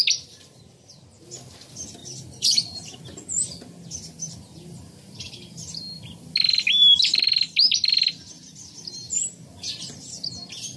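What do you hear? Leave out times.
Female prenjak calling vigorously.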